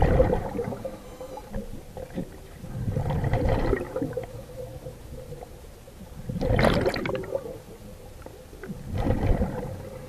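Scuba diver's regulator exhaling underwater: four bubbling bursts of exhaled air, each about a second long and about three seconds apart, with a steady tone underneath.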